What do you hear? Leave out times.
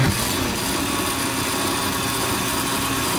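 A click.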